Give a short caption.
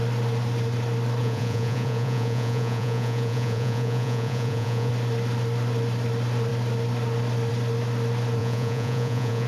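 1968 Kenmore 900 Series washing machine running with a steady, unchanging motor hum.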